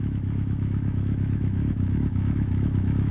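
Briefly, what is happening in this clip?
Kawasaki GTR1400's inline-four engine idling through a BlackWidow slip-on silencer with its baffle removed.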